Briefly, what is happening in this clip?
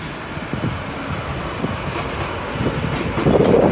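KE65 diesel locomotive running light along the track and moving away, its engine and wheel noise steady.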